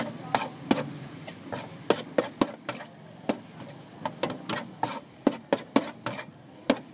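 Metal spatula clacking and scraping against a hot flat griddle while stir-frying noodles and vegetables, in quick, irregular strikes, a couple to a few each second.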